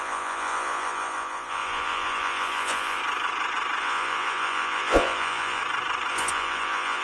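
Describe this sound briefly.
Small electric gear motor of a homemade toy tractor running with a steady whine, with two sharp knocks.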